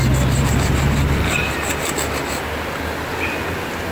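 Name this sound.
chalk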